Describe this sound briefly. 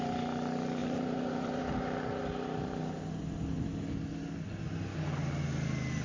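Royal Enfield Shotgun 650's 648 cc parallel-twin engine being ridden briskly.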